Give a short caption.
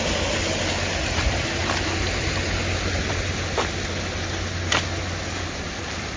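Harbour ambience: a steady low engine hum with a light wash of background noise and a few faint clicks.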